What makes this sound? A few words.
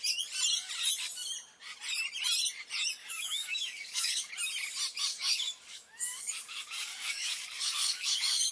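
parrot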